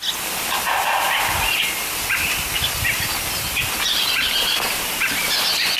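Outdoor ambience with birds chirping: short high calls scattered throughout over a steady background noise, and a brief louder sound about a second in.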